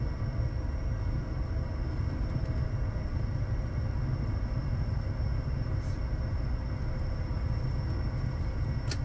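Steady cockpit noise of a Bombardier Challenger 350 business jet, its Honeywell HTF7350 turbofans and airflow making a deep, even rumble with a thin high whine over it. Two faint clicks come near the end.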